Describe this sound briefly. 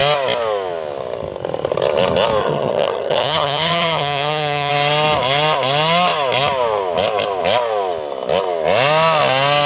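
Chainsaw cutting through sengon laut logs.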